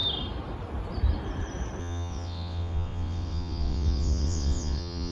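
Small birds singing: high, thin notes, with a long even whistle near the middle and a run of quick repeated notes in the second half, over a faint low rumble.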